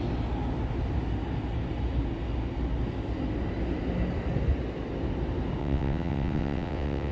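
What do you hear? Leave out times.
Amtrak Pacific Surfliner bilevel passenger cars rolling past on the rails with a steady rumble and wheel clatter.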